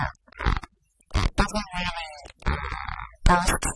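Speech only: a woman talking in short phrases with brief pauses between them.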